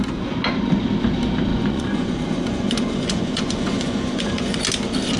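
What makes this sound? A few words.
hand tools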